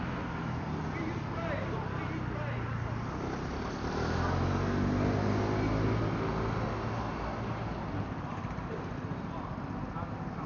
Embassy of the Russian Federation - "Stop Putin, Stop the War!"